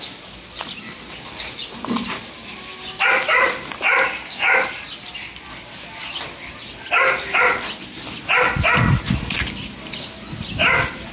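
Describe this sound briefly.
A dog barking repeatedly in short runs of two to four barks.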